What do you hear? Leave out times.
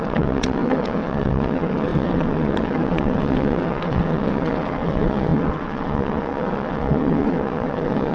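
E-mountain bike ridden at speed: steady wind on the action camera's microphone mixed with tyre rumble and drivetrain noise.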